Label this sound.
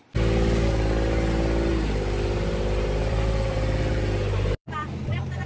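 engine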